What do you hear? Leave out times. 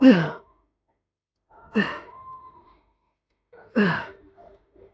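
A man exhaling hard.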